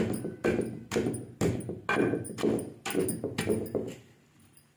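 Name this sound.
mortar and pestle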